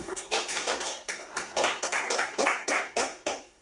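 A small audience clapping at the end of a talk: distinct hand claps at about six a second, starting about half a second in and dying away just before the end.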